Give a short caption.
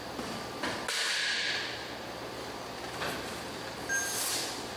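A few sharp clinks and knocks of glass jars being handled and set down on a stainless steel worktable.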